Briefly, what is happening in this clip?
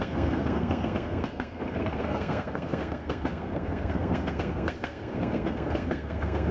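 Wheels of a moving passenger train clattering over the rails, with a steady rumbling rush of running noise and irregular clicks from the track. This is heard from an open carriage window.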